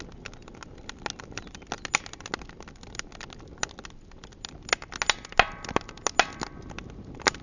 Recording of a camp fire at the campground in the Burynanek State Recreation area. A log is added to the fire about half way through the recording